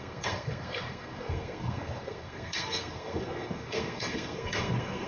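Cooking utensils clinking and knocking against cookware about seven times, in short scattered strikes, as the cooked samgyetang chicken is moved into another pot.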